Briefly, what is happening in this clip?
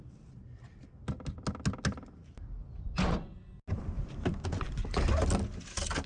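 A run of clicks and knocks.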